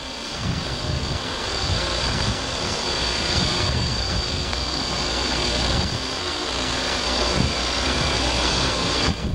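Wind buffeting the microphone on a ship's open deck over a steady rush of the ship's machinery with a thin high whine. The rush drops away suddenly near the end, leaving mostly the wind.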